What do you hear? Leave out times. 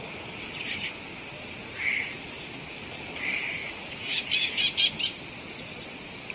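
Steady high-pitched insect drone, like crickets, with repeated bursts of bird chirping on top.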